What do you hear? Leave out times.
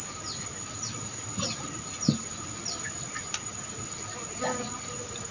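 Steady high-pitched drone of insects.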